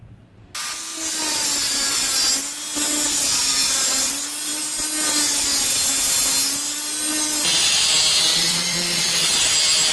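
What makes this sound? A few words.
angle grinder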